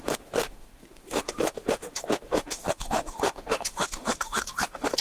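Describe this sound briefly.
Close-miked crunching of slate pencil pieces being chewed: a dense run of crisp clicks and crackles.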